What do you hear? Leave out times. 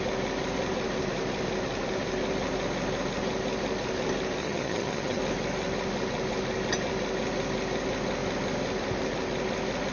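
Opel Mokka engine idling steadily and evenly after an ignition coil module repair, with the misfire popping gone.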